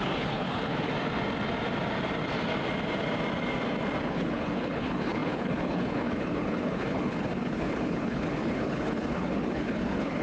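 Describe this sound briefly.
Metro trains running through an underground station: a steady rumble of wheels on rail.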